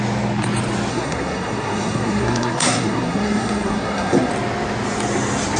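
Otis Series 1 hydraulic elevator's stainless-steel doors sliding open, with a short thud about four seconds in. Before that comes a sharp click about two and a half seconds in, over a steady low hum that stops just before the doors open.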